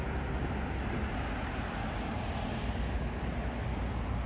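City street traffic noise: a steady low rumble of vehicles on a multi-lane road.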